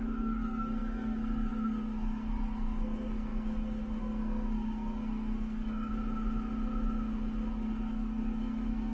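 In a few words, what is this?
hum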